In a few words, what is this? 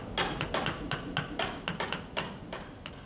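knocking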